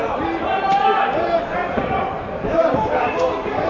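Scattered voices shouting across an arena hall, with two short sharp knocks about a second in and near the end.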